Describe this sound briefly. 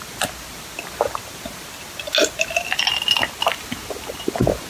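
Sips and swallows from a glass of iced soda, with scattered light clicks of ice against the glass.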